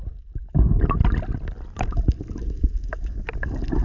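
Sea water sloshing and gurgling around a microphone moving at and just below the surface, with many small clicks and pops. It gets louder about a second in.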